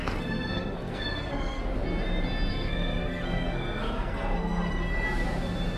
Les Halles, Paris, France - Chatelet - Les Halles RER station, Waiting RER A
France, Paris, Chatelet - Les Halles, RER station, RER A, train, binaural